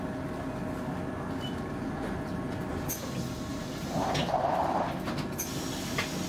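Interior of a Göteborg M31 tram: steady hum of the car's equipment with a faint steady tone. A few sharp clicks and, about three and a half seconds in, a noisy rush lasting about a second.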